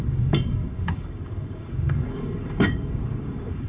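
Several short, sharp metallic clinks and knocks from boat fittings as mooring lines are handled, the loudest nearly three seconds in, over a low steady rumble.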